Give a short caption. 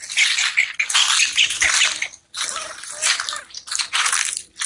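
Dry leaf litter rustling and crunching in irregular bursts as it is stepped on and disturbed.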